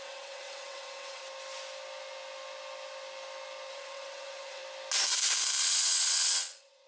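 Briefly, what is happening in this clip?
Arc welder tack-welding a steel frame tube.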